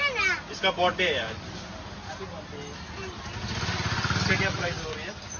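A motor vehicle's engine passes close by, swelling to its loudest about four to five seconds in and then fading. Voices are heard at the start.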